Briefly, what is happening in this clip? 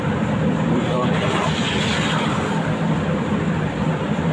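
Steady mechanical hum of running machinery, even and unchanging.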